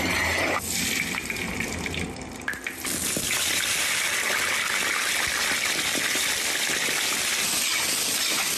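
Peeled potato chunks tipped into hot oil in a wok set off a loud, steady sizzle about two and a half seconds in. Before that, a metal spatula clinks and scrapes against the wok.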